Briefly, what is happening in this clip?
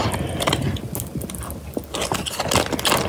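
Clear plastic zippered pouch being handled and opened: faint crinkling of the stiff plastic with irregular small clicks as the zip and edges are worked.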